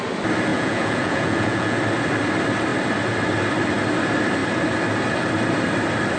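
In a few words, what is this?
burner blower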